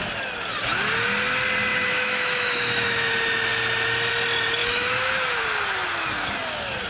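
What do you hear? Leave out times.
Corded electric drill boring out the broken hickory handle wedged in an axe head's eye, running in long spells with its motor pitch sagging under load and climbing again as it eases off.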